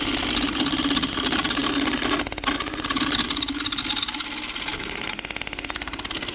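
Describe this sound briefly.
Wood lathe running with a half-inch spindle gouge cutting into a spinning resin-and-grapevine blank.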